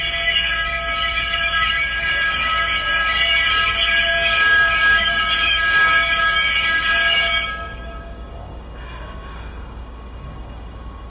Sound effects > Human sounds and actions
Trash collector’s bell
The waste/refuse service in Oaxaca, Mexico, announces its morning collection round with a loud, clanging bell. Recorded in Oaxaca, Mexico, on a hand-held Zoom H2 in July 2023.